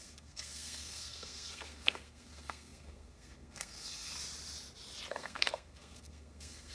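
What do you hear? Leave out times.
Paper pages of a thick, filled journal being turned by hand, one after another.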